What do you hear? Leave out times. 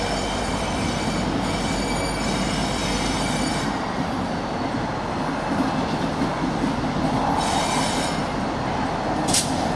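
Class 59 diesel locomotive 59204 hauling a loaded stone train slowly into a siding. Its wheels squeal high-pitched in spells that come and go, over the steady noise of the train.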